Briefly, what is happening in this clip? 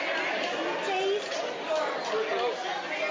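Indistinct chatter of many voices filling a busy restaurant dining room, steady throughout with no words standing out.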